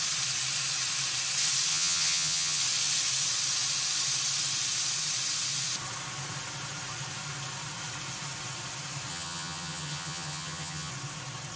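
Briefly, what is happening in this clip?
Kitchen cooking noise: a steady hiss over a low hum.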